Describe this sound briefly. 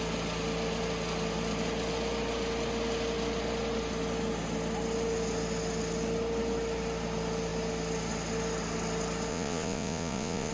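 Steady engine-driven machinery of the fire service running without a break, a constant drone with a high steady tone.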